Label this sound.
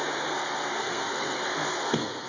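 body fall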